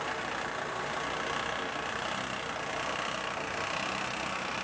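Mercedes-Benz E-Class saloon's engine running at a slow crawl as the car creeps forward over a cobblestone lane, a steady even sound.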